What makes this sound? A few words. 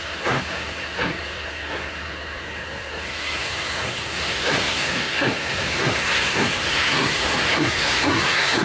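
steam locomotive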